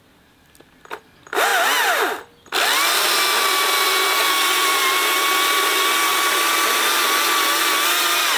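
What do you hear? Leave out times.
Stihl battery-powered electric chainsaw cutting into a small she-oak trunk.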